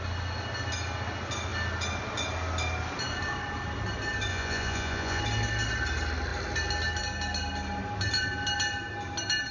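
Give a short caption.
Vintage fire engines driving slowly past one after another, their engines rumbling low, while a fire bell rings rapidly in several spells.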